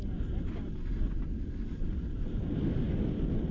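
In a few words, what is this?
wind noise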